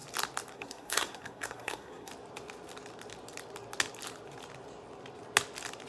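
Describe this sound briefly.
Crinkly plastic chocolate-bar wrappers being handled and torn open.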